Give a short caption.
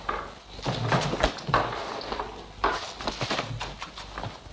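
Irregular thuds and scuffs of feet stepping and shifting on a gym floor, with blocks and kicks landing, during a paired sambo drill of defences against kicks and punches. A steady low hum runs underneath.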